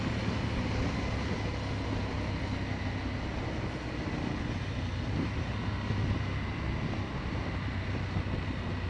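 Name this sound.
motorcycle engine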